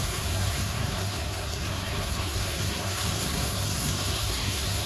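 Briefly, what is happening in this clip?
Minced garlic frying gently in oil in a wok, a steady soft sizzle while the garlic is still pale, over a low steady hum.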